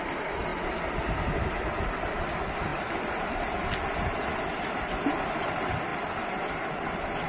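Steady rushing of a swollen, muddy river running high in flood after heavy rains, with short high falling chirps every second or two.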